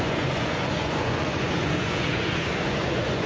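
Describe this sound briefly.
TM65 Tordenskjold liquid-oxygen-fed rocket booster engine firing on a static test stand: a loud, steady rocket exhaust noise. It is a smooth burn with no oscillations in the engine.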